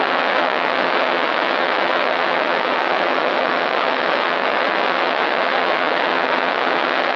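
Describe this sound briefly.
Ocean surf washing against a rocky shore, heard as a steady, even rush with no single wave break standing out.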